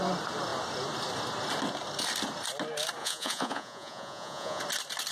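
Metallic clicks and clacks of a rifle action being worked while the rifle is unloaded and cleared, in two bursts of quick clicks about one and a half seconds in and again about four and a half seconds in.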